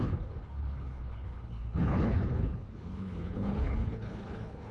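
Dirt bike engine revving in loud bursts, one at the start and another about two seconds in, then a shorter rise in pitch near the middle.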